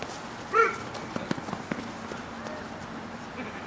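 One short shout from a player about a second in, then scattered footfalls and thuds of players running on a dirt softball infield.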